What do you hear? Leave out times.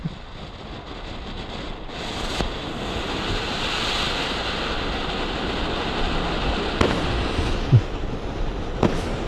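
Weco Pyrosinfonie firework battery firing.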